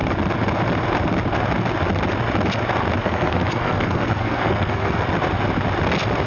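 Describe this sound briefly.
Unlimited hydroplane's turbine engine running at race speed, heard from on board, mixed with heavy wind on the microphone and rushing water spray. A steady, loud wash of noise with a few short buffets.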